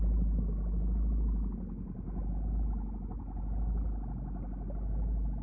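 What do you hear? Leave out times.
Muffled low underwater rumble recorded by a phone sealed in a waterproof plastic bag while snorkeling.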